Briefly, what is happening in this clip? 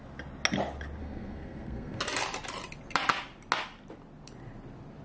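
A metal spoon clinking and scraping against a ceramic bowl while scooping cooked rice: scattered single clinks.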